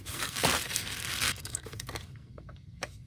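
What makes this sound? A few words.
packaging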